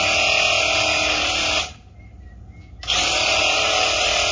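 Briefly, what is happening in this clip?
Graco Ultimate cordless handheld airless paint sprayer spraying liquid masking onto window glass: a steady pump buzz under a hissing spray. It runs in two long trigger pulls.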